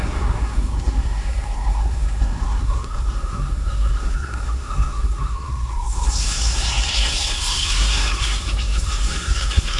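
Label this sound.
siren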